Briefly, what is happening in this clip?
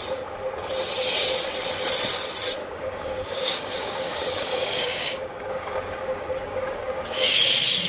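Woodturning gouge cutting a spinning wooden blank on an electric lathe, with a scraping rush of shavings over the lathe's steady hum.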